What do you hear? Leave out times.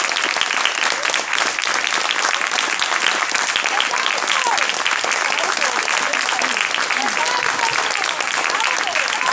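Audience applauding steadily: dense clapping from many hands that keeps an even level without breaks.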